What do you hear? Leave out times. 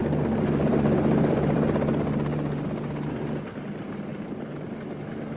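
Lockheed CL-475 rigid-rotor helicopter flying low.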